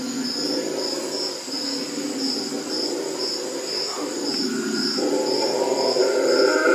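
A chorus of red howler monkeys howling, a deep, rough, continuous roar that eases a little past the middle and swells again near the end. A high insect trill pulses about three times a second above it.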